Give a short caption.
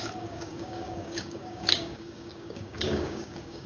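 Close-up wet eating sounds: fingers squishing rice into chicken curry gravy, with chewing and lip smacks heard as scattered sharp clicks. A steady faint hum runs underneath.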